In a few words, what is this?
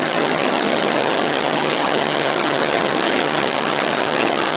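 river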